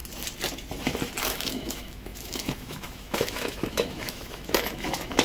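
Hook-and-loop (Velcro) strap being pressed down and adjusted around an e-bike controller box on a rear rack: a run of small, irregular crackles and rustles.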